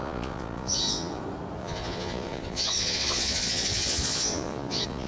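A small caged songbird singing: a short high chirp, then a fast, dense trill lasting nearly two seconds, and a sharp whistle sliding downward at the end.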